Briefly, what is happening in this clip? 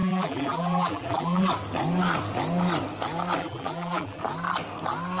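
Electric stick blender running in thick cake batter.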